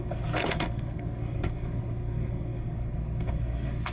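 Trading cards handled and set down on a card mat: a short cluster of light clicks and rustles about half a second in, then a few faint ticks, over a steady low hum.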